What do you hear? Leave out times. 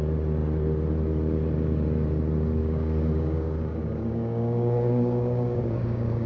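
2019 Kawasaki ZX-6R's inline-four engine running as the bike rides along the road.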